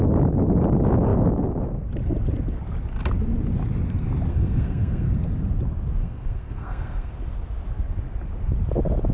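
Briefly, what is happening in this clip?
Wind buffeting the camera microphone as a heavy low rumble, with water lapping and small splashes against the board.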